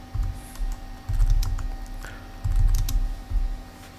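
Typing on a computer keyboard: irregular key clicks with dull low thuds as keys are struck.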